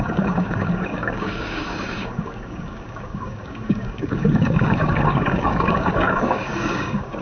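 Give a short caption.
Scuba divers' breathing underwater.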